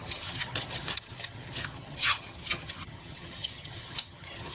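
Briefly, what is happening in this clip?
Plastic photocard sleeves and card holders handled close to the microphone: crinkling, sliding and scraping, with many short sharp clicks and taps.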